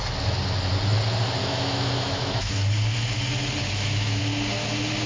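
383-cubic-inch V8 fuelled by a JEGS Bandit EFI throttle body, just fired up and running at a steady idle: its first start on the newly installed fuel injection.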